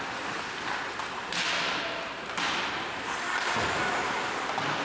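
Ice hockey play in a rink: three sharp knocks about a second apart, each followed by a hiss that dies away, over the steady noise of skates on the ice.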